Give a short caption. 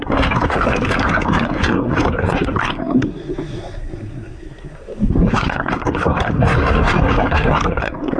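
Scuba diver breathing through a regulator underwater.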